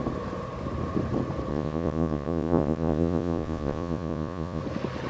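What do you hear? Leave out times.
Boat engines running with a steady hum while the boats lie alongside each other, and wind buffeting the microphone.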